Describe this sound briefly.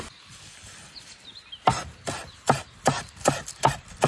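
Broad-bladed chef's knife chopping parsley on a wooden cutting board.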